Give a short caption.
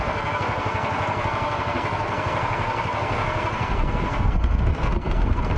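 Portable bandsaw sawmill's small gasoline engine running steadily while the blade cuts a log into boards.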